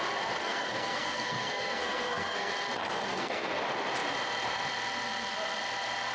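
Steady motor-like hum with several fixed tones, and a single sharp crack of a cricket bat hitting a ball about two and a half seconds in.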